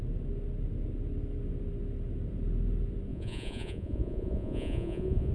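Drag-race car engines: a close car's engine idling with a steady rumble while the race car ahead launches down the strip, its engine rising in pitch from about four seconds in as it accelerates away.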